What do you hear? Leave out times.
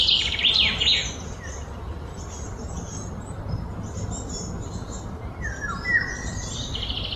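Outdoor ambience of birds chirping.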